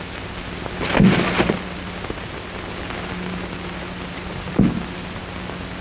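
Steady hiss and low hum of an old film soundtrack, broken by two sharp thumps: one about a second in, followed by a few smaller clicks, and another about four and a half seconds in.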